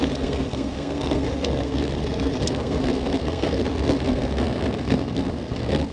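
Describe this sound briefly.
Steady wind rushing over an action camera's microphone on a road bike at speed, with the tyres crackling over a gravel path.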